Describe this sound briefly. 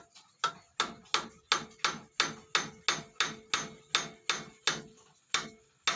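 A ball-peen hammer strikes the spine of a thin spring-steel knife blade, driving its edge through a nail on an anvil in a hardness test.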